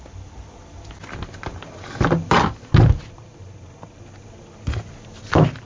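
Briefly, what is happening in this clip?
Angle grinders and other power tools being rummaged through and pulled from a pile: irregular clunks and clatters of their plastic bodies, with cords rustling and dragging between them.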